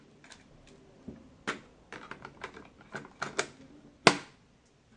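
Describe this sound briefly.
Mechanical clicks and plastic clacks of a National RQ-339 portable cassette recorder being handled: keys pressed, the cassette door opened, a tape swapped in and the door shut. A dozen or so separate sharp clicks.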